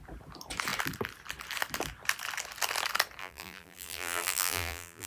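Crinkling of a plastic candy wrapper being handled and opened, a quiet run of irregular crackles and clicks.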